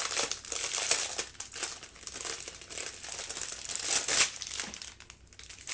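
Thin clear plastic packaging crinkling and rustling in irregular crackles as hands work a strip of small bagged diamond-painting drills out of its plastic sleeve.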